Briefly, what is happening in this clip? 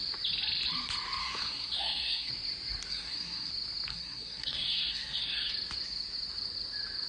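A steady, high-pitched insect drone.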